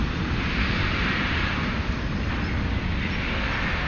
stereofeldaufnahmen im september 07 mittags
project: klang raum garten/ sound in public spaces - in & outdoor nearfield recordings
stadtgarten park, hinterer kiesweg